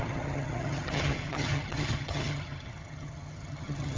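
Aerial fireworks: the rumble of a shell burst fading away, then four sharp pops about 0.4 s apart, over a low rumble that lingers.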